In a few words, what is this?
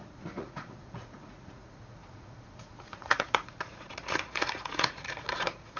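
paper packaging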